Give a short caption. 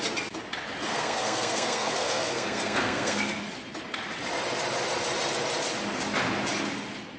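Chain link fence machine running.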